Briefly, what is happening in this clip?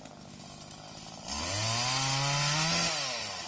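Two-stroke chainsaw revving in short blips again and again, dropping back to idle between them.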